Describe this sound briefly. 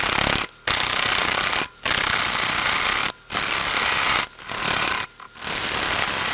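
Turning tool cutting into a spinning green-wood blank on a wood lathe.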